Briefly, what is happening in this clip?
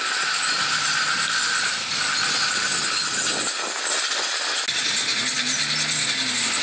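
Diesel engines of heavy earthmoving machinery (dump trucks and a crawler bulldozer) running under work, with sharp clanks and knocks.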